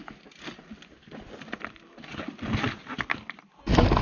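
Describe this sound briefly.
Mountain bike clattering over loose rocks on a steep trail, tyres and frame knocking and rattling in irregular hits.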